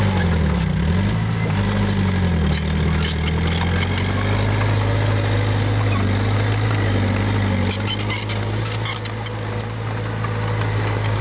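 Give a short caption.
Bulldozer's diesel engine running loud and close while it pushes soil, its note dipping under load and recovering several times.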